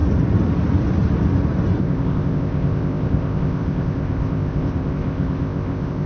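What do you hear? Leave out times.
Boeing 787-8 airliner landing, heard from inside the cabin.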